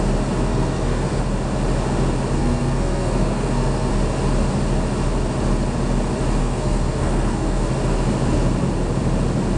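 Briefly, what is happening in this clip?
Heavy military vehicle's diesel engine idling with a steady low drone, heard close from on board the vehicle.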